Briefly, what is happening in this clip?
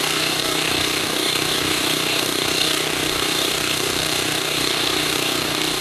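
Turbocharged 10-horsepower Kohler diesel engine held at high revs, spinning the go-kart's rear tires in a smoking burnout through a CVT torque converter. The engine note stays steady.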